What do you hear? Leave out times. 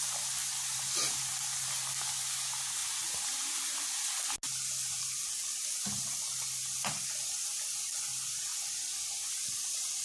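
Breaded corned-beef fries deep-frying in hot oil: a steady sizzling hiss, with a few sharp taps at intervals.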